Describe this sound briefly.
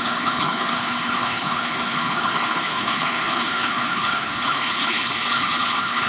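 Airbus A321neo's Pratt & Whitney PW1100G geared turbofans running at taxi power as the airliner taxis.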